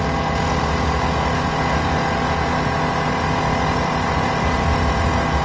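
Dirt track race car engines running at a steady, unchanging level, a dense mix of many engine tones with no breaks.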